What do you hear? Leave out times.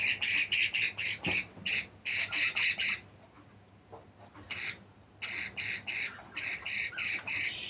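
Budgerigars chirping and squawking in rapid trains of high calls, in bursts separated by short pauses.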